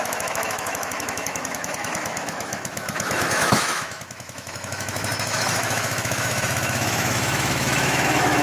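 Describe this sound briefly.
Small stationary engine on a mechanical drop-hammer pile driver running steadily with a rapid knocking, driving the winch that hoists the hammer.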